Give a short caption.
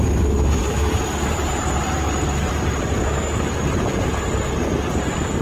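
Kubota M6040 tractor's four-cylinder diesel engine running steadily under load while pulling a disc plow through paddy mud.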